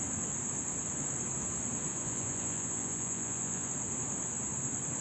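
Crickets trilling: one continuous, unchanging high-pitched tone over a faint hiss.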